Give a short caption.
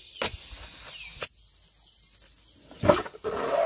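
Insects buzzing steadily in two high tones, over a string of sharp knocks.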